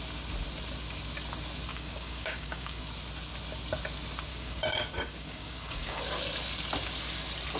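Onions and potatoes sizzling in oil in a non-stick wok as ginger-garlic paste is added. There are a few sharp knocks against the pan, the loudest about four and a half seconds in with a short ring. The sizzle grows louder from about five and a half seconds in as the mix is stirred with a spatula.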